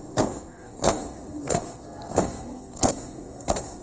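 A steady beat of sharp knocks at an even pace, about three every two seconds, each with a short ringing tail.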